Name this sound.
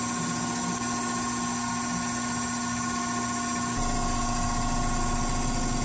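drill press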